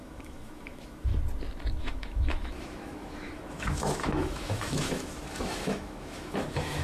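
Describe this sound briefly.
Tableware clattering.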